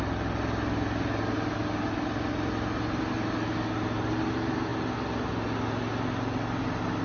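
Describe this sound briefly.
Heavy diesel engine of a log-laden lorry running steadily on a muddy forest track.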